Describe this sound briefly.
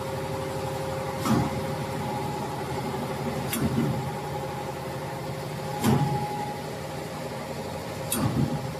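Darin DRC-75 cereal bar cutting machine running.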